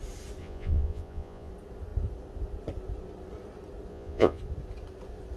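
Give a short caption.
Split firewood logs being set down and stacked, wood knocking on wood a few times.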